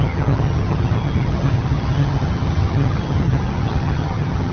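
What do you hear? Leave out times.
Small birds chirping and whistling, short scattered calls, over a faint steady low rumble.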